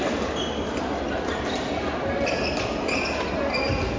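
Busy sports hall with several badminton matches going at once: scattered sharp racket-on-shuttlecock hits and many short sneaker squeaks on the court floor over a steady murmur of voices.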